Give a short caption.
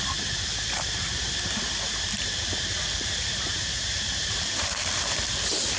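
Outdoor ambience with a steady high insect drone.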